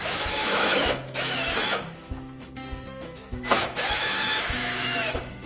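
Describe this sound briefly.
Cordless drill/driver backing screws out of a range's sheet-metal back panel.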